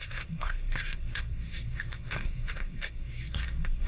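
A deck of oracle cards being shuffled by hand: a quick, uneven run of short papery snaps and flicks, about three a second, the loudest one near the end.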